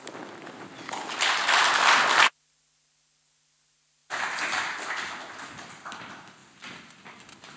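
Audience applauding, swelling over the first couple of seconds. The sound then drops out completely for nearly two seconds, and the applause resumes and slowly dies away.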